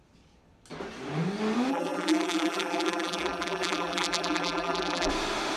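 Electric blender switched on about a second in, its motor whine rising in pitch as it spins up, then running steadily as it blends a liquid sauce.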